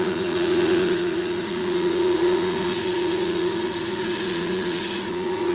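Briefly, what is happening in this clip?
Heel scouring machine running with a steady motor hum while a boot's stacked leather heel is pressed against its spinning abrasive drum, each pass giving a harsh sanding hiss.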